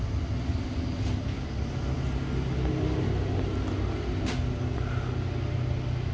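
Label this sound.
ATV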